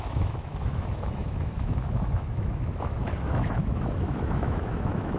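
Wind buffeting the camera microphone outdoors: a loud, uneven low rumble.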